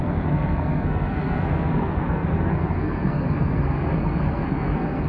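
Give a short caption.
Steady vehicle noise: an even rumble with a low hum running through it.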